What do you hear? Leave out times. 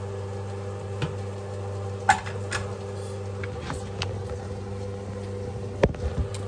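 Food frying and sizzling in a pan on the stove, over a steady low hum, with a few sharp clinks of a utensil against the cookware.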